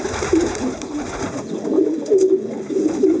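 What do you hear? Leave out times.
Racing pigeons cooing in their loft: many overlapping low, warbling coos that run on without a break, with a few short clicks among them.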